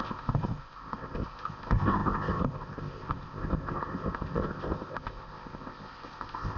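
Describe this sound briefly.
River water rushing and splashing around a kayak running out of a rapid, with many short splashes of paddle strokes and waves slapping the hull.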